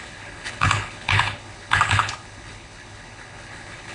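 Computer keyboard being typed on: a few sharp keystrokes in three short runs in the first half.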